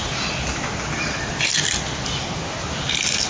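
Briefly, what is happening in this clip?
Giant tortoise biting and crunching leaves from the ground.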